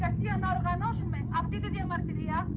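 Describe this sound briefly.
A woman speaking Greek through a handheld megaphone, reading a statement without a pause. Her voice is thin, with no low end, and a steady low rumble runs underneath it.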